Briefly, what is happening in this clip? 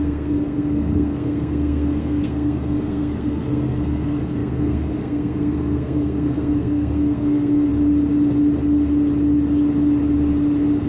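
Cabin noise inside a Boeing 747-400 taxiing: a steady drone with a constant hum and a low rumble that comes and goes.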